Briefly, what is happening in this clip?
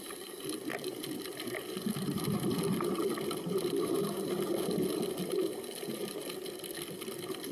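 Underwater sound of scuba divers breathing.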